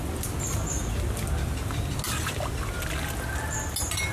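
A metal ladle stirring a large pot of soup, with liquid sloshing and dribbling and the ladle clinking sharply against the pot about two seconds in and a few times near the end, over a steady low rumble.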